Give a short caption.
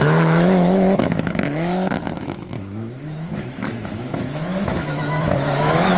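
Rally cars, among them Mitsubishi Lancer Evolutions, driving flat out on gravel stages, one after another: engines revving up and down through gear changes, sometimes held at high revs, with tyre noise on the loose surface.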